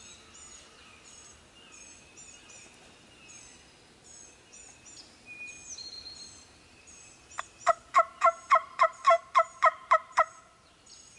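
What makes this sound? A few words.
turkey call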